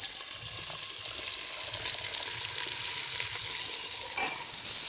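Chopped sem beans hitting hot oil and cumin in a pressure cooker: a loud sizzle starts at once and goes on as a steady frying hiss while the beans are stirred.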